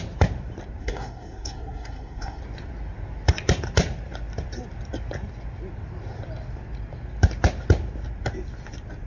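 Boxing gloves hitting focus mitts in three-punch combinations: three sharp smacks a fraction of a second apart, repeated three times about every four seconds, with a softer single hit just before the end.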